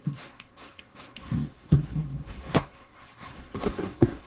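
Hands handling a plastic game tray and paper towels on a table: scattered light knocks, clicks and rustling.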